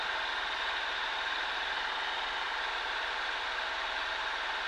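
Cessna 140A's single piston engine running at a steady, unchanging drone, heard inside the small cockpit.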